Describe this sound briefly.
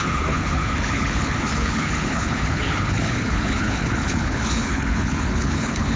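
eM1000 robotic lawn mower running across grass: a faint, thin motor whine that rises slightly in pitch, under a steady low rumble of wind on the microphone.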